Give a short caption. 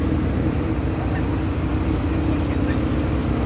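ATV engines running and revving as the quad bikes wade through a shallow river, with water splashing around the wheels. The engine pitch rises and falls repeatedly.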